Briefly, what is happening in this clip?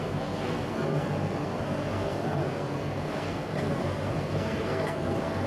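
A metal spoon stirring thick mung bean soup in a stainless steel pot, scraping through the soup and now and then clinking against the pot, over a steady hiss.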